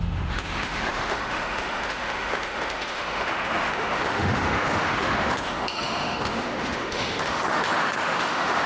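Audience applauding, growing louder about seven seconds in, with a brief high ringing tone about five and a half seconds in.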